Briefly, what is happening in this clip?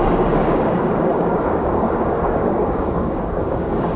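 Saint Petersburg metro train running, heard from inside the car: a loud, steady rumble of wheels and running gear.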